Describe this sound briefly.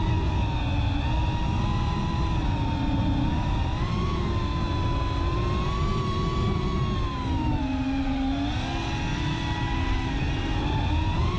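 The motors and propellers of a CineLog35 cinewhoop FPV quadcopter whining in flight.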